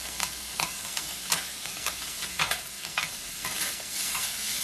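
Chopped pork, clams and kimchi frying on a hot teppan griddle with a steady sizzle, while metal spatulas scrape and clack against the plate about twice a second, unevenly.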